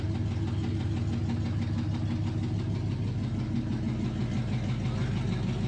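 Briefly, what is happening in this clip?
Car engine idling out of gear, running with a rhythmic knock and small rises in speed now and then. The owners hear the knock only out of gear and suspect a broken connecting rod hitting the piston.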